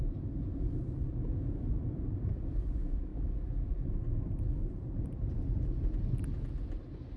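Steady low rumble of a car driving on a wet road, heard inside the cabin: tyre and engine noise, with a few faint ticks about two-thirds of the way through.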